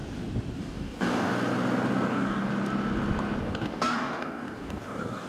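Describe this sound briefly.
A van's engine running as it drives past, over outdoor noise.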